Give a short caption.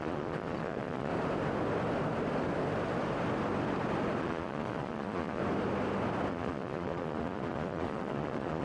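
Steady wind rush on a helmet-mounted lavalier mic at road speed, with the Harley-Davidson Iron 883's air-cooled V-twin running evenly underneath.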